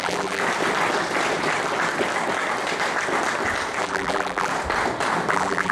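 Audience applauding, a steady dense clapping that welcomes a speaker.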